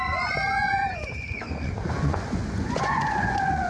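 Riders screaming together on a log flume's big drop, several long held screams over loud rushing water and wind. A second wave of screams starts about three seconds in as the log splashes through the spray at the bottom.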